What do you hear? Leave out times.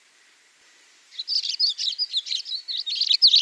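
Songbird singing.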